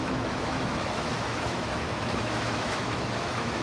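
Several boats motoring slowly on a river: a steady low engine hum over the wash of churned water.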